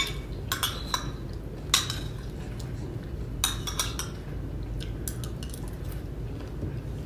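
Cutlery clinking and tapping on a ceramic plate while eating: about ten short sharp clinks, spread unevenly and mostly in the first half, over a steady low background hum.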